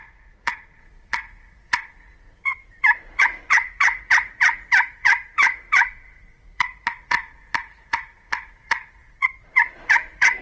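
Wingbone turkey call imitating hen yelps: a series of short, sharp yelps, each starting with a click. They begin as slow single yelps, then come in fast runs of about four a second, with a short pause between runs.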